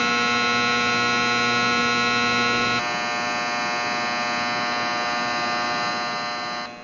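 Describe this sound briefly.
A steady electrical hum made of many fixed tones.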